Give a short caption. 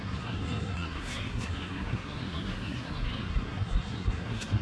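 Small birds chirping and twittering in quick, irregular short calls over a steady low outdoor rumble.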